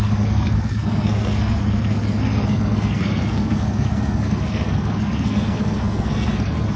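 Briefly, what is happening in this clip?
Engine of a small boat running steadily under way: an even, low drone with a hiss over it.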